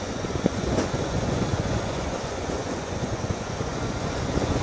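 Triumph Tiger 800 XCx motorcycle running, heard through steady wind noise on the microphone.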